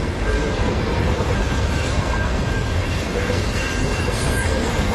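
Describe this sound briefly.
Freight cars of a long CN mixed freight train rolling past at track level: a steady, loud rumble of steel wheels running on the rails.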